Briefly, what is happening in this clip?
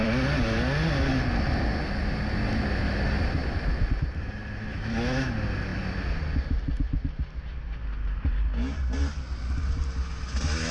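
Motocross bike engine ridden hard, heard close up from the bike itself.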